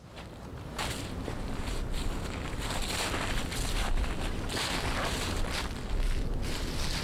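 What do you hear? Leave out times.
Small stick campfire catching and crackling, with scattered sharp pops and snaps, while gusts of wind rumble on the microphone.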